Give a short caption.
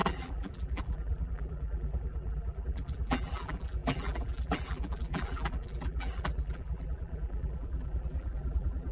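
Reefing lines on a sailing yacht being hauled through by hand.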